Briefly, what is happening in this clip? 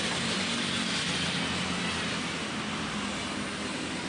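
A hand screwdriver drives screws into the plastic back cover of a CRT TV.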